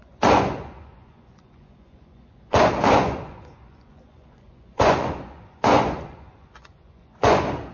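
Gunshots echoing in an indoor shooting range: six shots at uneven intervals, two in quick succession about two and a half seconds in, each ringing off briefly.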